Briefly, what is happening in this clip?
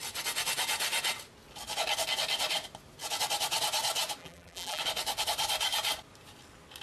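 Water poured into a glass bowl holding two lemons.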